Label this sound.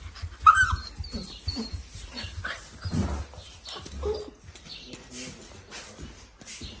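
puppy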